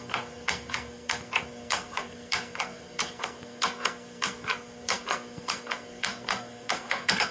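1993 IBM Model M keyboard's buckling-spring keys pressed one at a time, each key giving a sharp click, about three clicks a second, coming a little faster near the end.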